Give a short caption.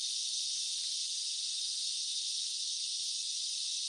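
Dense chorus of rainforest insects: a steady, high-pitched hiss that never lets up.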